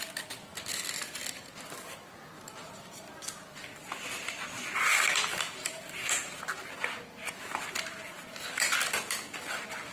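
Cardstock and glitter-paper flaps of a handmade explosion gift box being lifted, unfolded and pressed flat by hand: paper rustling with light crisp clicks, loudest about four and a half seconds in and again near the end.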